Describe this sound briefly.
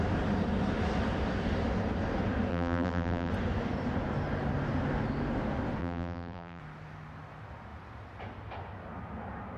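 Boeing 747-400's four jet engines at climb power passing overhead: a loud, steady jet noise with a high whine that slowly falls in pitch and sweeping tones as the aircraft goes over.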